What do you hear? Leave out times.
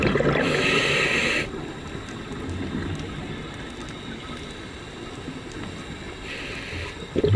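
Scuba diver breathing through a regulator underwater.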